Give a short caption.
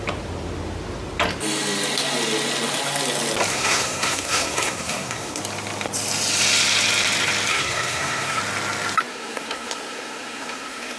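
Beaten egg sizzling in a hot frying pan while a spatula pushes it about.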